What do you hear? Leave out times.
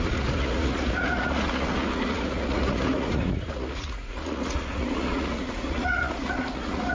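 Mountain bike rolling fast down a dirt trail, with steady tyre and wind rumble. Over it come repeated short squeals, each at the same pitch, typical of disc brakes squealing as they are applied.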